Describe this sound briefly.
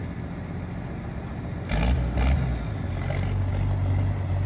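AM General M35A2C military truck's multifuel diesel engine running steadily as the truck drives slowly, with a rise and fall in sound early on. Sharp knocks cut through it.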